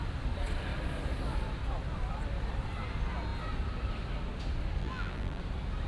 仁愛兒童公園, New Taipei City - in the Park
in the Park, Traffic sound, Child, sound of the birds, A group of old people are playing chess